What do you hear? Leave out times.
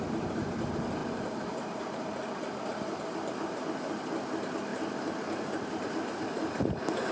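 British Rail Class 60 diesel locomotive's eight-cylinder Mirrlees engine running as the locomotive moves slowly along the track.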